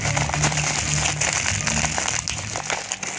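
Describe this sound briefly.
Bubble wrap crinkling and crackling as it is gripped and squeezed in the hand, a steady stream of small irregular clicks.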